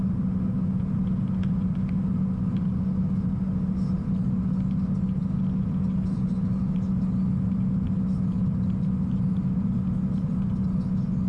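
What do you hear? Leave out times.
Scania P-380 dump truck's diesel engine and road noise heard inside the cab at steady highway cruising speed: an even low drone that does not change, with a few faint ticks from the cab.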